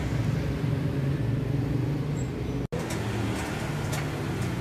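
Steady low rumble of a running motor vehicle, continuous apart from a brief dropout about three seconds in, with a few faint clicks after it.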